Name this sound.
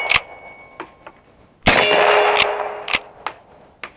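rifle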